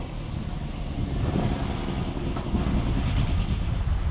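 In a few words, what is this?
wind noise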